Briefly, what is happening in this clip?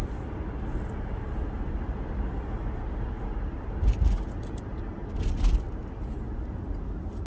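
Steady low road and engine rumble of a car being driven, heard from inside the cabin.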